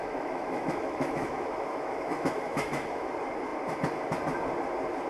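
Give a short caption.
A passenger train running along the track: a steady rolling noise of its wheels on the rails, with scattered clicks from the track.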